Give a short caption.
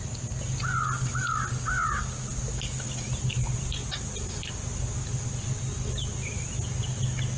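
Woodland evening ambience.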